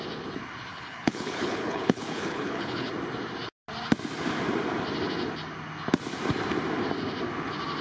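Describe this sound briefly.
Aerial fireworks bursting overhead.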